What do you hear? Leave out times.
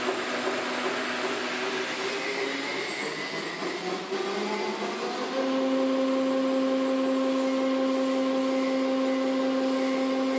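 Corrugated box production machinery with its AC servo rotary cutter running, a steady mechanical noise with a humming whine.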